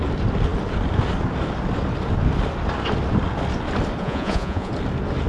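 Wind buffeting the microphone: a steady low rumble that swells and dips.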